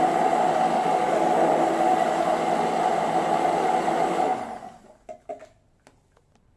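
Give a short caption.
Electric blender motor running steadily.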